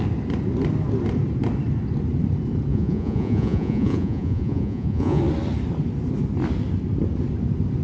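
Many dirt bikes and sport bikes running together in a loud, steady rumble, with short sharp blips or pops now and then.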